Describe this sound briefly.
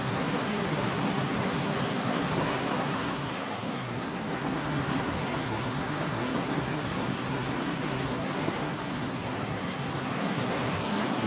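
River rapids rushing.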